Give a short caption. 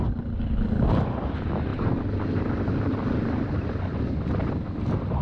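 Twin-cylinder adventure motorcycle engine running under way.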